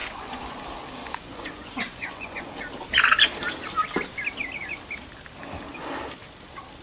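Young chickens calling in short, high peeps that come in quick runs, with a brief louder rustle about three seconds in.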